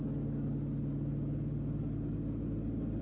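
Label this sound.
aircraft engine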